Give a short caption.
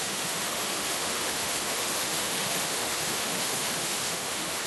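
Heavy rain falling steadily, the drops splashing on the ground in an even hiss.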